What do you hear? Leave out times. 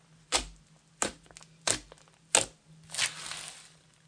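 Clear slime with makeup and glitter mixed in, stretched, folded and pressed by hand: sticky crackling and sharp pops in irregular bursts.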